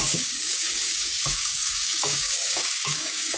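Diced chicken, mushrooms, peppers, onion and garlic sizzling in hot olive oil in an enamelled frying pan, stirred with a wooden spatula that scrapes and taps the pan about every half second.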